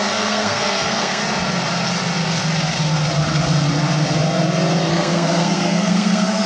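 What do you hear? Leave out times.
A field of short-track stock cars lapping an oval.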